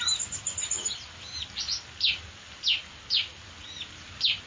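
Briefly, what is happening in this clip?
Several small aviary birds calling: many short, sharp whistled chirps and brief high trills.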